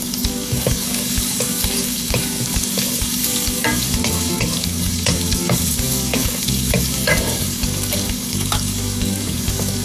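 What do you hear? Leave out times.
Food sizzling in hot oil in a pan while it is stirred, with frequent sharp clicks and scrapes of a cooking utensil against the pan.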